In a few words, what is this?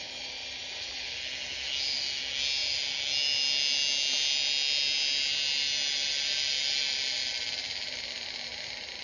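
insects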